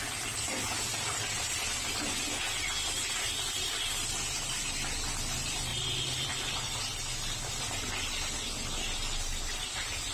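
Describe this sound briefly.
Bacha fish frying in hot mustard oil in a kadai.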